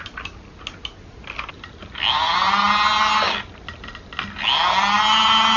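Battery-powered toy mini washing machine's small electric motor whining in two short runs, the first about a second and a half long, with a few handling clicks before them. The motor is labouring: a makeup sponge swollen with water has grown too big and heavy for the drum to turn.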